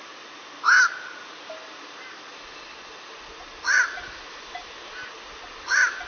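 Black-crowned night herons giving three short, loud single-note calls, two to three seconds apart.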